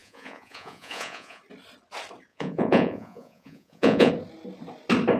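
White wooden cabinet boxes being handled and set against each other on the floor: a series of knocks, thuds and short scrapes, louder in the second half.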